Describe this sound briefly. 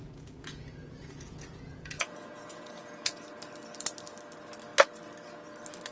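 Metal snips cutting through the hard clear plastic packaging of a gold bar: a run of separate sharp clicks and snaps.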